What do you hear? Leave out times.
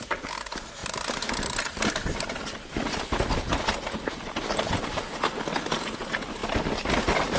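Mountain bike ridden down a rough, rocky trail: a continuous clatter and rattle of the frame, chain and tyres over the ground, with many sharp knocks and a couple of brief lulls.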